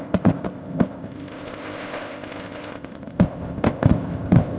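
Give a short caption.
Aerial fireworks shells bursting.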